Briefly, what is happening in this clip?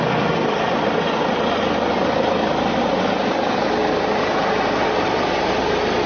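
Helicopter coming in to land.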